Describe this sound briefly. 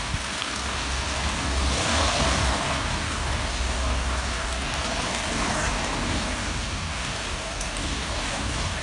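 Steady rain falling, with runoff water running across broken, washed-out tarmac.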